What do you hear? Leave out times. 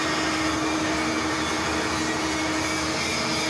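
Steady, loud machinery noise inside a steel ship's hull: a constant hiss with a low hum.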